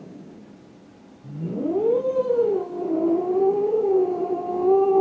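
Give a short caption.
Cat yowling.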